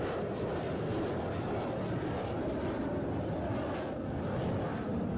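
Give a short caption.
Fixed-wing aircraft flying over, its engine noise loud and steady.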